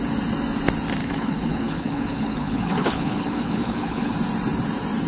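JCB 3DX backhoe loader's diesel engine running steadily under hydraulic load as the backhoe arm dumps its bucket and swings back to dig, with one sharp knock about a second in.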